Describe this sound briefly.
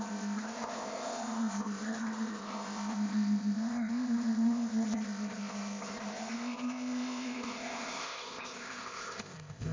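Car engine held at high revs as a trial car works its way up a muddy slope.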